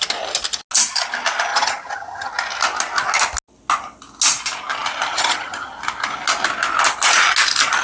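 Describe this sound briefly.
Marbles rolling through a Gravitrax marble run over plastic track and metal rails: a rushing roll broken by many sharp clicks as they drop and strike the pieces.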